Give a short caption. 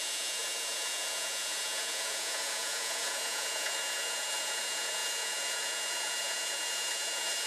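A drill press driven by a brushed washing-machine motor, running at raised speed and drilling into rusty steel plate. The motor and the cutting make a steady, even sound, with a high tone running through it.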